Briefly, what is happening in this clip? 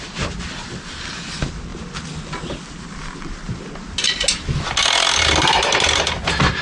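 A few faint clicks and knocks.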